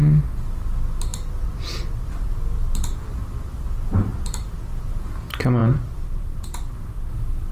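Computer mouse clicking: about half a dozen separate sharp clicks, spread out a second or so apart.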